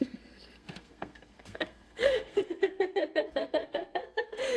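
Pieces of pre-cut cookie dough tumbling off a paper tray onto a metal baking sheet with a few light clicks and taps, then a person laughing for nearly three seconds in quick regular 'ha' pulses.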